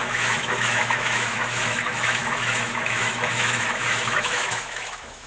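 Water rushing strongly into the tub of a top-load automatic washing machine through its repaired inlet valve, with a steady low hum beneath. The rush falls away about four and a half seconds in.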